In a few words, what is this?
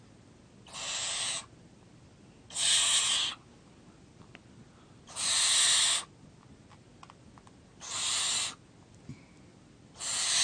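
barn owl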